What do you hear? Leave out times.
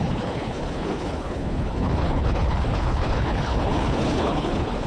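Sea surf washing onto the shore, with wind buffeting the microphone.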